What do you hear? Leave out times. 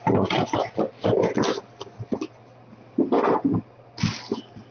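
Irregular rustling, scraping and tapping as trading card boxes, their plastic wrap and the cards are handled and opened on a table, in short bursts with quiet gaps, over a faint low steady hum.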